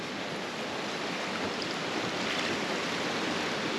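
Steady rushing and splashing of water at the side of the boat, growing slightly louder, as a hooked king salmon is played toward the net.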